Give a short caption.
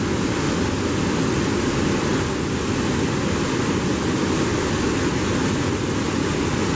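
Water pouring through a river sluice gate and churning in the pool below it: a loud, steady rushing.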